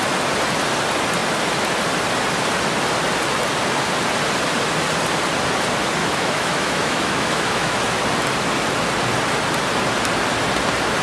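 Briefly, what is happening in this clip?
Heavy rain falling steadily on a road and roadside trees: a continuous even hiss with faint ticks of single drops.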